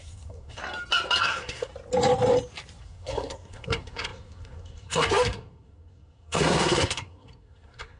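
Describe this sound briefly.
Power tool running two bolts in, in five short bursts.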